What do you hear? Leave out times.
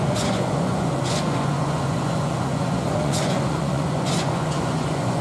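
Truck-mounted concrete boom pump running steadily with a low engine drone.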